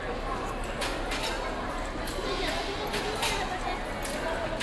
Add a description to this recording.
money ceremony at the temple entrance - visitors throw money coins in a big wooden box and then pray there wishes silently, international city scapes - social ambiences and topographic field recordings